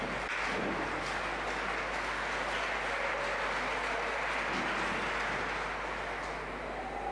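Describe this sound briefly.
Slow, steady rhythmic hand-clapping.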